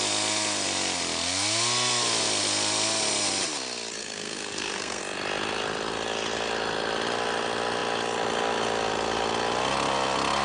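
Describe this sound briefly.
Stihl two-stroke chainsaw cutting into a standing Douglas fir trunk, its engine pitch rising and dipping again and again as the chain bites into the wood.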